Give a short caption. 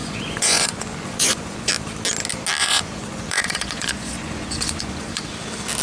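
Zip ties and plastic deer netting being handled and fastened to a metal conduit gate post.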